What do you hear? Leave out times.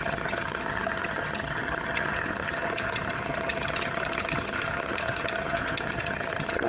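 Underwater ambience picked up by a camera in its waterproof housing.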